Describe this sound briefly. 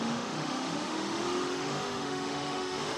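Supercharged, alcohol-fuelled big-block V8 of a super modified two-wheel-drive pulling truck, run at full throttle under load while it drags the weight-transfer sled. The engine note rises in pitch, wavers briefly.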